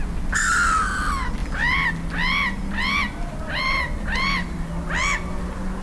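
A gull's long call: one harsh, drawn-out cry about half a second in, then a run of six short ringing calls, evenly spaced, each rising and falling in pitch.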